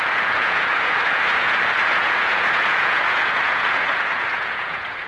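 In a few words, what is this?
applause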